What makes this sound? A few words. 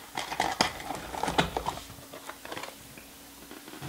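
foil packs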